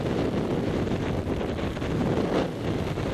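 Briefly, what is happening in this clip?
Wind rushing over a helmet-mounted camera's microphone during a fast snowboard run, mixed with the board sliding and scraping over packed snow. The rush swells and eases several times.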